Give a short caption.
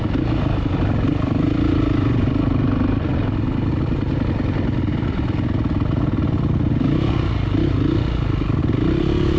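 Single-cylinder four-stroke 450cc dirt bike engine being ridden, its revs rising and falling again and again.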